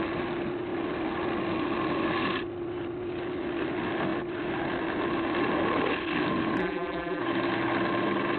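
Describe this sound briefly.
Wood lathe running with a steady hum while a gouge cuts into a spinning apple wood and resin bowl, throwing shavings.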